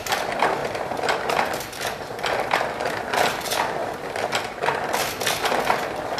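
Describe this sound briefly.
Recycled-wood automaton mechanism running: its wooden slats and moving parts click and clatter continuously in a rapid, irregular patter.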